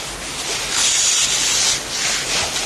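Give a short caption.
Yarn being pulled through crocheted fabric as two crocheted pieces are sewn together with a yarn needle.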